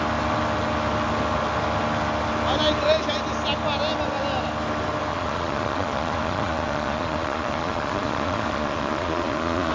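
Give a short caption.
Paramotor engine and propeller running steadily in flight.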